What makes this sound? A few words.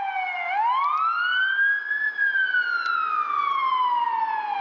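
siren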